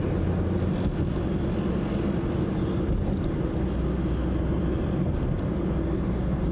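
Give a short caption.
Car driving on a city street.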